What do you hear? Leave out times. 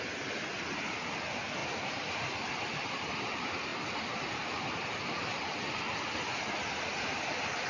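Muddy floodwater rushing in a turbulent torrent, a steady rushing noise that grows gradually louder.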